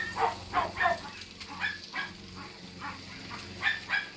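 Dogs barking in shelter kennels: short, irregular barks, often in quick pairs, loudest in the first second and again near the end.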